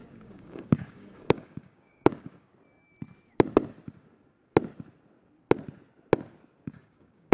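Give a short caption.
Aerial fireworks going off.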